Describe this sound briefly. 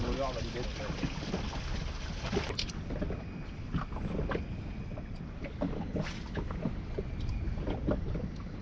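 Wind rumbling on the microphone aboard a small inflatable boat at sea, with water moving against the hull.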